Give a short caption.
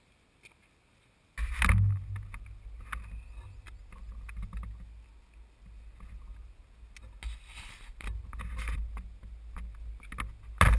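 Low, muffled rumbling against a GoPro's waterproof case, with sharp knocks.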